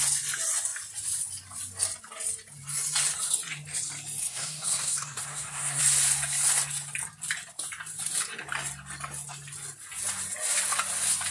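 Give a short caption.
Pigs feeding on a pile of cut grass leaves: irregular chewing, snuffling and rustling of the leaves, with intermittent low sounds from the animals.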